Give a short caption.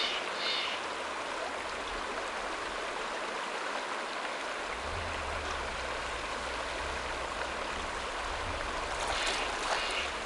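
Shallow river flowing over rocks, a faint steady rush of water.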